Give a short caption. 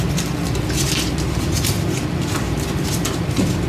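Paper strips being folded back and forth into a concertina and creased down on a tabletop: scattered soft crinkles and taps at irregular moments over a steady low hum.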